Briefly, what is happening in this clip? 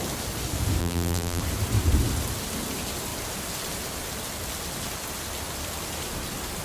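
Steady rain with rolling thunder.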